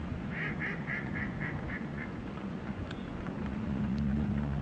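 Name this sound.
duck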